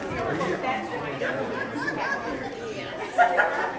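Indistinct chatter of many people talking at once in a large hall, a congregation gathering, with one voice briefly louder near the end.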